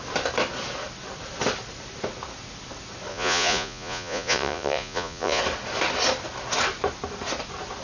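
Cardboard Funko Pop box being opened by hand: a few light taps and clicks, then from about halfway a run of rustling and scraping as the flap is worked open and the packaging is pulled out.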